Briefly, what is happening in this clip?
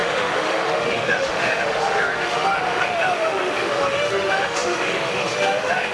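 Racing outboard engine of a Formula 1 tunnel-hull powerboat running at high revs, its pitch wavering up and down continuously.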